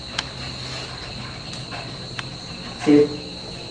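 A steady high-pitched whine runs throughout, with a few sharp clicks during the first half. A man says "sit" about two and a half seconds in.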